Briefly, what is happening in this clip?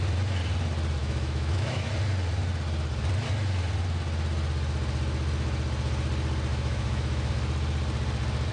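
Honda CBR500R's 471 cc parallel-twin engine on its stock exhaust, cold-started. After a brief quieter hum.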